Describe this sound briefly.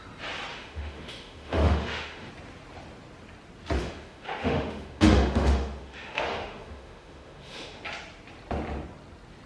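Goods being rummaged and shifted inside a 55-gallon plastic barrel.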